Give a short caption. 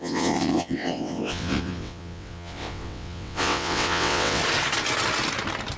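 LEGO bricks being handled on a tabletop.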